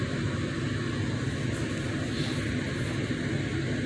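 Steady low hum and hiss inside a car cabin, unchanging throughout.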